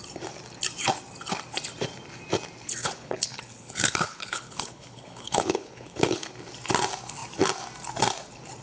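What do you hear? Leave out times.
Close-up biting and crunching of a block of carbonated ice, white and brittle with trapped bubbles.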